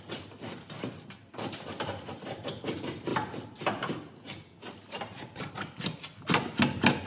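Rummaging inside a wrecked Honda Civic's cabin: irregular rustling, scraping and clattering of loose debris and trim, with a few louder knocks near the end.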